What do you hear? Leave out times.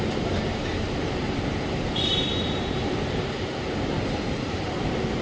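Steady low rumble of vehicle noise.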